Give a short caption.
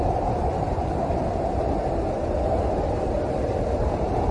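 Storm ambience: a steady, deep rushing noise, even throughout, with no thunderclaps.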